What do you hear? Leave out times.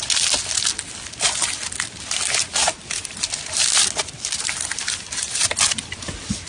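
Bead-filled crunchy slime being squeezed and pressed by hand, the beads crackling and popping in irregular bursts, with a few sharper snaps.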